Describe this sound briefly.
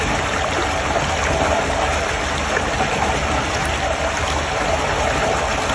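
Shallow stream water running in a sheet over a sloping rock face and splashing down a small rocky cascade: a steady, even rushing.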